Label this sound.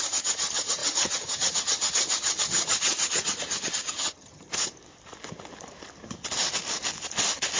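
scrub brush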